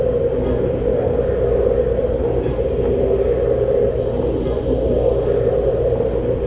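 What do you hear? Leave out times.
A floor cushion with a child sitting on it, pushed round and round on a wooden floor, making a steady rubbing whir.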